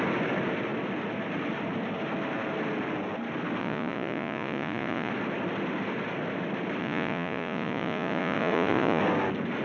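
Steady drone of a WWII warplane's piston engine in flight, a dense, even noise on an old film soundtrack. It dips briefly near the end.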